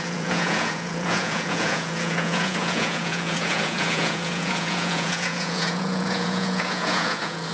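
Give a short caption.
Vermeer wood chipper's engine running steadily while branches are fed in and chipped, with scattered cracks and crunching of wood.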